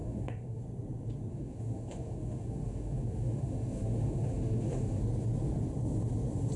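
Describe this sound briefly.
A steady low hum.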